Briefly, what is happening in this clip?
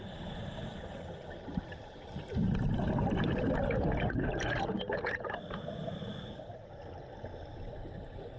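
Scuba diver breathing through a regulator underwater: a short hissing inhale.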